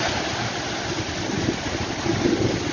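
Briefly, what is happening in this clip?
Rows of fountain jets splashing down into a shallow pool, a steady rush of falling water with wind rumbling on the microphone.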